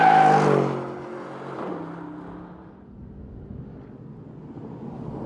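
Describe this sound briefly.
Aston Martin DBX engine going past.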